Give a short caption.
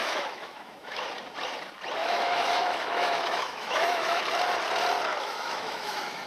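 Traxxas brushless electric RC truck driven hard on loose desert dirt: a high motor whine that holds steady through full-throttle runs and drops away and comes back between them, over the hiss of tires throwing dirt.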